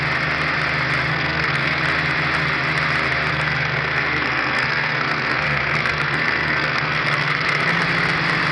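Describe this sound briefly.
Small quadcopter's motors and propellers buzzing loudly and steadily, close to the onboard camera's microphone, the pitch shifting up and down as the flight goes on.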